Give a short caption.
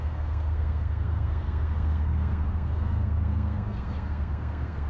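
A motor vehicle's engine nearby.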